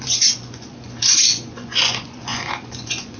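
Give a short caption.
Intermittent crinkling, rustling and light clicks of hands handling small parts and mini adhesive mounting strips.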